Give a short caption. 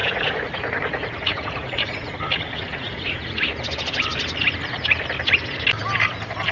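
A busy chorus of rapid chattering bird calls.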